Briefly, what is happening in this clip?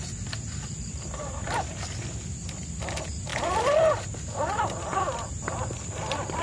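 The RC crawler's electric motor and drivetrain whine as it crawls over wet rocks, the pitch rising and falling with the throttle.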